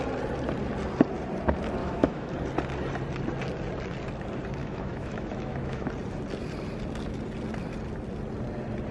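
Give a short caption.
Steady hum and air of a large indoor hall.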